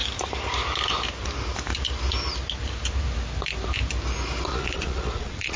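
Small plastic Transformers BotBots figure being worked in the fingers: faint scattered clicks and scrapes of its tiny hinged parts, with a quick cluster of clicks about five seconds in, as the stiff feet are pried out.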